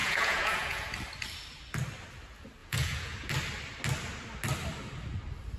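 A basketball bounced five times on a wooden gym floor, about once every half second to second: a player's dribbles at the free-throw line before the shot. A fading hum of voices from the hall comes before the bounces.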